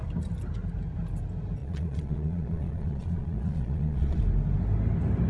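Car engine and road rumble heard from inside the cabin while driving, with a few light clicks and rattles; the rumble grows louder in the second half as the car picks up.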